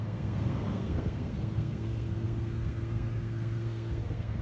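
Snowmobile engine running steadily as it tows an inflatable banana sled over snow, its pitch rising slightly about two seconds in, with wind rumbling on the microphone.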